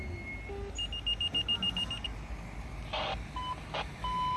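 Fire dispatch alert tones over a radio: two short steady tones at different pitches, then a fast train of high beeps for about a second, then a long steady tone starting near the end, with two short bursts of hiss between them. These tones come before a dispatcher's call.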